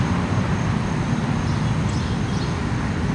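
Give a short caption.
Outdoor background noise: a steady low hum with a few faint, short high chirps scattered through it.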